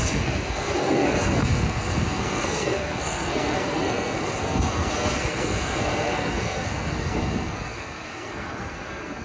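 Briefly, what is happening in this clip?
Kintetsu 5800-series electric train running past.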